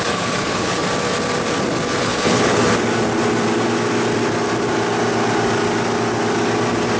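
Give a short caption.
Sportfishing boat's engines running steadily at cruising speed, with the rush of the churning wake and wind over the deck.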